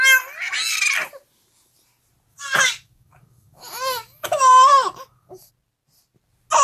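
Baby cooing and squealing happily in about five short bursts, with pauses between them.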